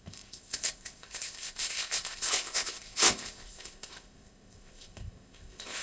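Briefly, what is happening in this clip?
Foil wrapper of a trading-card pack being torn open and crinkled by hand, in several separate bursts of rustling.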